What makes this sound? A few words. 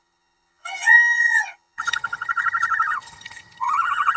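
goat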